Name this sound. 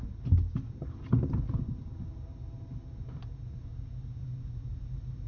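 cat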